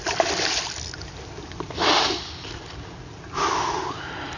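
A person's heavy, snort-like exhales, three of them, the middle one loudest, from the strain of fighting a hard-running redfish.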